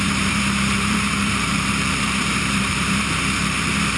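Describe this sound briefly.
Remos light sport aircraft's piston engine and propeller running steadily in cruise flight, a constant drone with rushing airflow, heard from a camera mounted outside on the wing.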